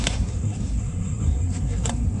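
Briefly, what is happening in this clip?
A steady low rumble with a few light clicks and rustles as a bamboo fish trap and its slatted bamboo panels are handled in wet grass.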